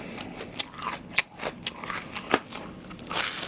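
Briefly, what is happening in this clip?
A person chewing crispy deep-fried breaded pork cutlet (tonkatsu) close to the microphone: irregular crunching and crackling of the breading between the teeth throughout.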